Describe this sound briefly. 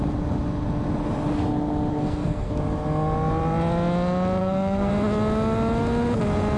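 Yamaha MT-09's inline three-cylinder engine heard from the rider's seat: it pulls hard through the gears with quick upshifts, holds a steady cruise.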